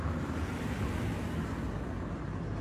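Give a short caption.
Street traffic noise.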